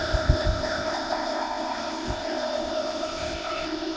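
Red electric train set F1's traction motors howling as it pulls away down the line, a whine of several tones that rises slowly in pitch as the train gathers speed. Low wind rumble on the microphone in the first second.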